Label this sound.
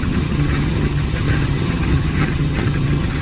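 jet boat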